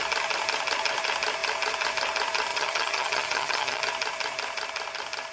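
Rapid, even mechanical clicking with a steady hum underneath, slowly fading near the end.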